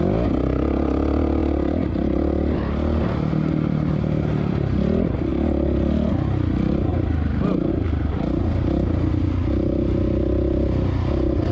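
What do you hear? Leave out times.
A 2007 Suzuki RM-Z450 motocross bike's single-cylinder four-stroke engine, heard onboard while racing, revving up and down as the throttle is worked, with chassis clatter and wind.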